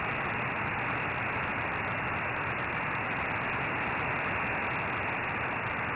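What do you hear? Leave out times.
Steady shortwave static: even hiss and crackle from an AM receiver tuned to 15476 kHz, cut off sharply at the top by the narrow AM filter. No programme is readable through it; the station's signal is too weak, near S3.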